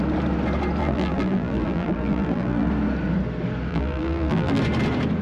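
Skid steer engine running under load, with its hydraulics working, as the machine pushes dirt with its bucket, heard from inside the cab. About four and a half seconds in, the engine note shifts as the bucket is lifted.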